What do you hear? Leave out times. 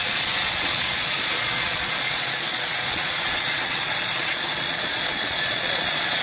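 Sawmill band saw running steadily and cutting through mango wood as a plank is fed past the blade: a continuous machine noise with a strong high hiss.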